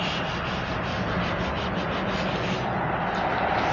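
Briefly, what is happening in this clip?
Steady background noise.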